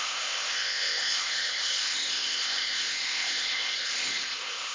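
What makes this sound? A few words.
angle grinder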